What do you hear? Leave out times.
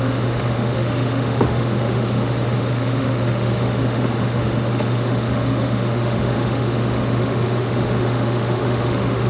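Steady low hum with a light hiss. A few small clicks come from a plastic miniature being handled and pressed onto its base.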